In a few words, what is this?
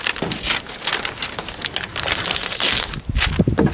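spray can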